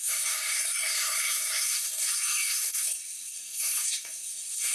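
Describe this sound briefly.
Angle grinder with its disc biting into steel in repeated passes, its pitch wavering as the load changes.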